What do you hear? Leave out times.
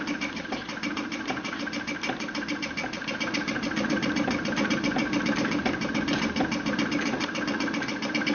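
1892 Willcox & Gibbs chainstitch treadle sewing machine running, its needle stitching through layered cloth with a fast, even clatter.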